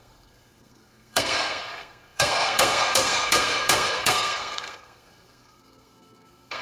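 A hammer strikes a steel pin punch, driving the ground-off pins out of a link of 530 motorcycle chain clamped in a vise; each blow rings metallically. There is one blow, then a run of six quick blows about three a second, then a lighter blow near the end.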